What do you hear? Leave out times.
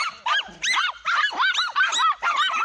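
Several small dogs barking and yelping at a cornered tegu lizard, a dense, unbroken run of short, overlapping high barks: hunting dogs holding their quarry at bay.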